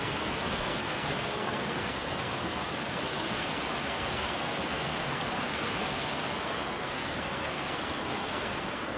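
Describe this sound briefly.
Small mountain-stream waterfall.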